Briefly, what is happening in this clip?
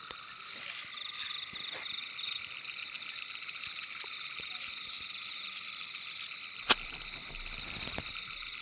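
Steady night-time chorus of calling animals, a fast pulsing trill in several pitches, with scattered small clicks.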